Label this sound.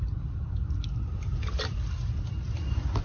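water splashing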